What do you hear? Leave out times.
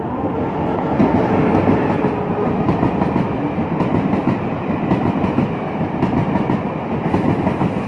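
Taiwan Railway E1000 push-pull Tze-Chiang express train passing through a station without stopping: a continuous rumble with wheels clacking rapidly over the rail joints.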